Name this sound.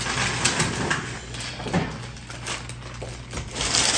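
plastic bag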